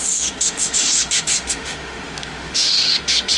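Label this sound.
puppy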